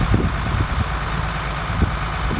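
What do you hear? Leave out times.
Cummins ISC 8.3-litre inline-six diesel running steadily while its hydraulics fold the 60-foot spray boom, with scattered knocks from the boom mechanism.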